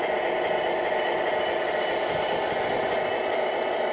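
Wedico Cat 966 RC wheel loader model running with a steady engine-like drone, with no revving or change in pitch.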